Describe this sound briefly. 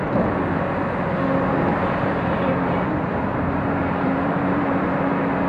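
Cat 349L hydraulic excavator's diesel engine and hydraulics running steadily under load as it digs and loads soil into a dump truck, with a constant hum of tones over the engine noise.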